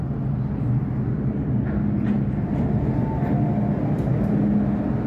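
Hong Kong MTR M-train electric multiple unit pulling into a station platform, heard through the platform screen doors: a steady low rumble of wheels on rail with the hum of its traction motors. A faint whine briefly rises above the rumble about three seconds in.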